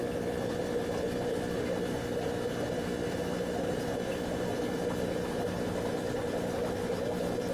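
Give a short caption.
Aquarium water running and bubbling steadily over a constant hum of tank equipment.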